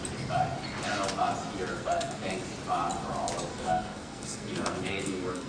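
A man speaking, too indistinct for the words to be made out, with a few light clicks.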